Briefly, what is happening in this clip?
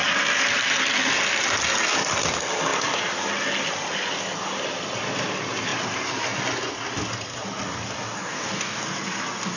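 Model railway locomotive running around the layout.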